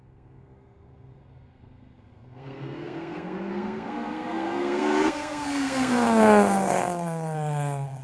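Race car engine, faint at first, then accelerating hard with its pitch climbing for a few seconds before falling away as the car passes by.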